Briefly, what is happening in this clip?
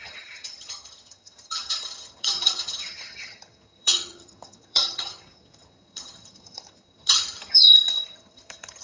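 An African grey parrot and a cockatoo biting and crunching food held in their feet: irregular crisp clicks and crackles from their beaks.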